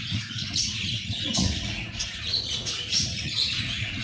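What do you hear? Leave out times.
Budgerigars chirping and chattering in a continuous stream of quick, scratchy chirps.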